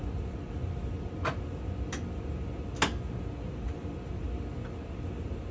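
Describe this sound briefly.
Driver's cab of an ICE 4 train rolling slowly through the station: a steady low rumble with a few sharp clicks.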